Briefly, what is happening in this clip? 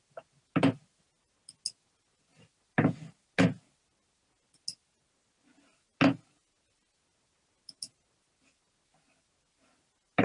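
Scattered short clicks and knocks at irregular intervals, about ten in all, with dead silence between them.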